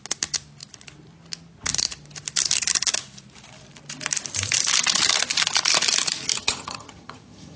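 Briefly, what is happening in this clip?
Foil wrapper of a surprise egg being peeled and crumpled by hand, crinkling and tearing in long stretches.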